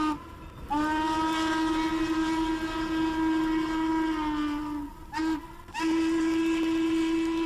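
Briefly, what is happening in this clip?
A Norfolk & Western steam locomotive drawing nearer.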